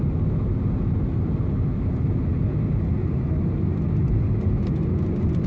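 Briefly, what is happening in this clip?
Jet engines of a four-engined airliner running at takeoff thrust, heard from inside the cabin: a loud, steady rushing noise with a low steady hum, through lift-off and the initial climb.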